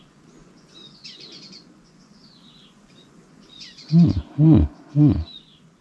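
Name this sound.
bird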